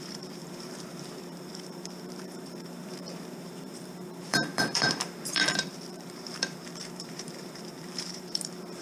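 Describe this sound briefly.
Small hard parts from a TV being taken apart, clinking and clattering as they are handled and set down.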